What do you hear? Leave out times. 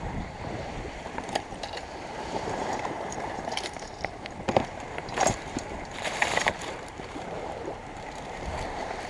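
Small waves lapping steadily on a sandy shore.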